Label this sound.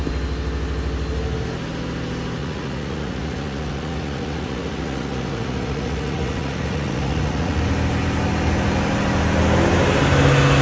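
diesel railcar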